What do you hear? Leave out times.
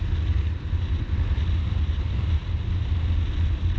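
Ducati Multistrada motorcycle running at a steady pace while being ridden, with a heavy, even low rumble throughout.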